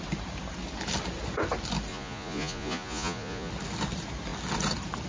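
Fillet knife cutting a salmon's side off along the spine: faint wet slicing and scraping with small clicks, and one short sharp click about one and a half seconds in.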